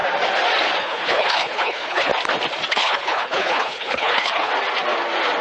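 Rally car ploughing through deep snow, heard from inside the cabin: a dense rush of snow pelting the bodywork and windscreen, with a flurry of knocks and thuds from about a second and a half to four and a half seconds in.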